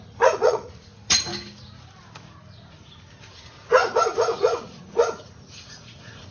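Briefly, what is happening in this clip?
Short, loud animal calls.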